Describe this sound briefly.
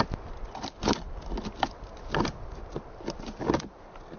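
A deer rattling sequence, imitating two bucks fighting: irregular bursts of clicking, clashing and grinding.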